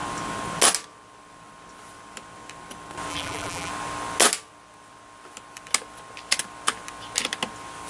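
Benjamin Marauder .177 pre-charged pneumatic air rifle firing twice, about three and a half seconds apart, each shot a sharp crack. Near the end comes a quick run of smaller clicks and knocks.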